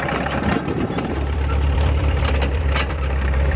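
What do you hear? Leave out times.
1941 Caterpillar D2 crawler tractor's four-cylinder D3400 diesel engine running steadily under load as it pulls a two-bottom plow.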